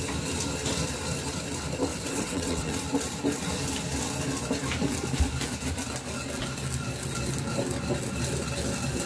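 Sesame seeds being ground in a suribachi mortar with a long wooden surikogi pestle: a steady, dense scraping of seeds against the grooved bowl, stopping shortly before the end.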